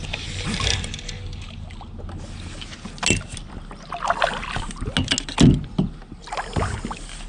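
A fishing kayak being paddled: paddle strokes splashing in the water, with a few sharp knocks. The loudest knock comes about five and a half seconds in.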